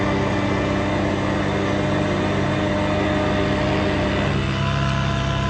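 Army 5-ton wrecker truck's engine idling steadily.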